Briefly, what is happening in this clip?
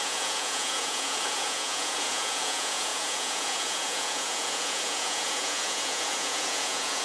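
Homemade turbojet built from a Volvo TD04HL-13G turbocharger, running steadily: an even rush of jet noise with a strong high hiss.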